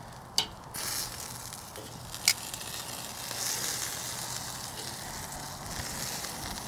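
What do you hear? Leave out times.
Marinated chicken wings sizzling on a hot charcoal kettle grill grate as they are turned over with metal tongs.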